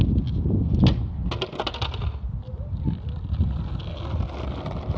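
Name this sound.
skateboard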